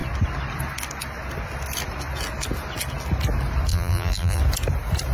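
The shell of a cooked mantis shrimp being cracked and peeled by hand: a run of small crackles and clicks. There is a brief, louder falling sound right at the start.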